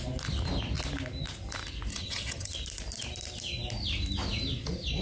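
A plastic batter-mix packet crinkles and crackles as it is shaken and tapped empty into a plastic bowl, with dense sharp crackles through the first three seconds. Birds chirp in quick repeated falling notes from about three and a half seconds in.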